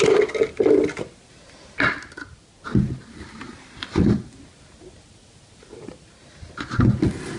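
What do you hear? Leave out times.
Plastic tubs, lids and a shaker cup being handled on a worktop.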